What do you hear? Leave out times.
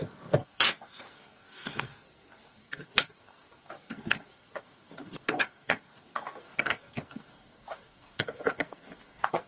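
Wooden toy building pieces (blocks and round pegs) clacking and knocking against a wooden board and table as they are picked up and set in place.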